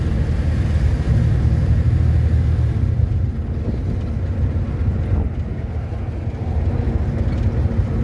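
Steady low rumble of engine and road noise from a vehicle driving along in traffic.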